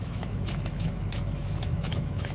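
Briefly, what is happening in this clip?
Tarot deck being shuffled by hand.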